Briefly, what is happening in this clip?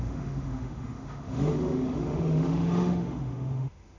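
A car engine running loud with a steady low drone.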